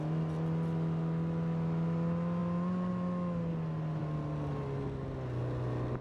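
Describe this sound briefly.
Yamaha snowmobile engine running under way, heard from the rider's seat.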